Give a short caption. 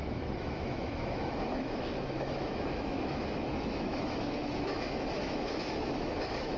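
Meitetsu Gamagori Line electric train running between stations, heard from aboard: a steady rumble of wheels on the rails.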